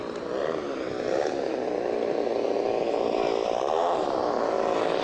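Twin internal-combustion engines of a large-scale OV-10 Bronco RC model airplane running in flight, with a flyby about three and a half seconds in where the sound swells and the pitch drops as the model passes.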